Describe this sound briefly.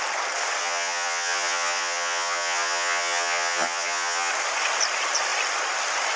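Fast-flowing river current rushing over a shallow riffle: a steady hiss of moving water, peppered with many small splashing ticks.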